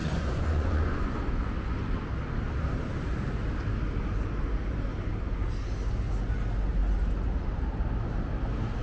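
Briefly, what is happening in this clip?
Road traffic on a multi-lane city avenue: a steady wash of car engines and tyres.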